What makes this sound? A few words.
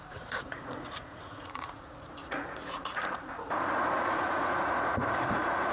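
whisk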